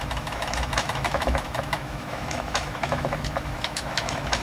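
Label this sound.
game controller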